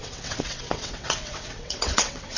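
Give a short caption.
A cat's paws scuffling and patting on a crinkly plastic sheet over cardboard as it bats a small ball about: irregular light taps and short rustles of plastic.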